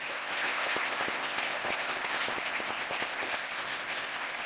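Audience applauding: many hands clapping in a dense, steady spread of claps.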